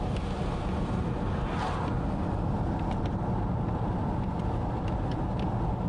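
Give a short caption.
Steady road and engine noise inside a moving car, a dense even rumble.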